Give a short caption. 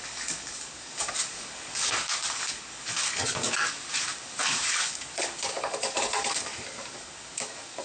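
Metal lathe running, turning the outside diameter of a cast flywheel.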